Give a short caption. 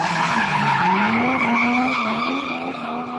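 A car engine revving hard up and down.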